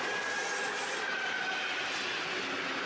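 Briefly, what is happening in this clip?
A train passing on the railway line, its wheels clattering over the rails.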